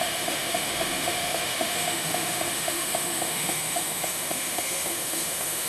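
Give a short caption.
Sawmill band saw running and cutting lengthwise through a banyan log: a steady machine drone with a strong hiss from the blade in the wood. The hiss shifts in level a few times as the log is fed.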